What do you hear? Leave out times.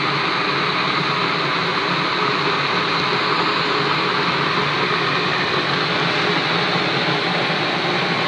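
Electric kettle heating water.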